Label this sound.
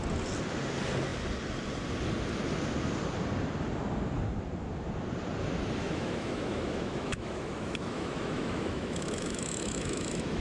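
ocean surf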